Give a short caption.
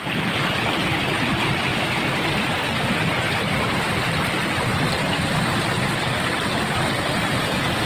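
River water rushing over rocks in whitewater rapids, a steady rushing noise.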